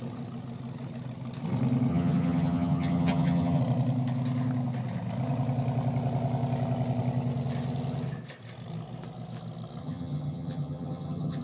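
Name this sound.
truck engine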